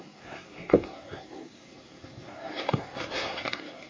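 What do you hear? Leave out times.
Colored pencil scratching on paper in short strokes, mixed with knocks and taps from handling the paper boat on the table.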